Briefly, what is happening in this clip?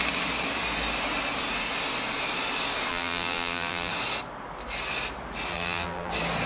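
Aerosol can of matt black spray paint, first shaken with a dense rattle.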